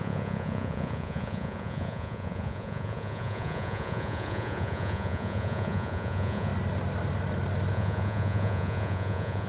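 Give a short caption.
Twin Pratt & Whitney R-1830 radial engines of a PBY-5A Catalina flying boat running at low power while it taxis, a steady deep drone.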